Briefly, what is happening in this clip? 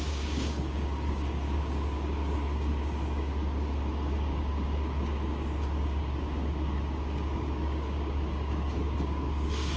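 Steady heavy rumble of a moving metre-gauge passenger train heard from inside the coach, with a high hiss that swells and fades a few times.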